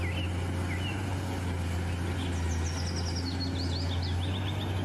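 Caterpillar 390D hydraulic excavator's diesel engine running with a steady low drone while it works, with birds chirping over it, more often in the second half.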